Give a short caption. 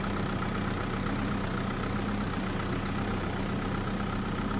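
Steady diesel-tractor-style engine idling sound with a low, even hum, coming from a modified remote-control toy tractor as it drives; the pitch never rises or falls with the toy's movement.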